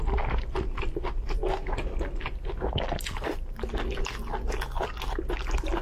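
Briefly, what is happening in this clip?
Close-miked eating sounds: biting and chewing mouthfuls of spicy hot pot with sliced meat and bok choy, as a run of irregular wet clicks.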